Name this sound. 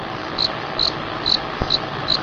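cricket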